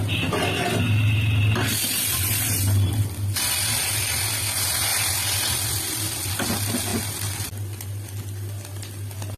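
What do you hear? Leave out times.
Banana fritters sizzling in oil on a cast-iron griddle.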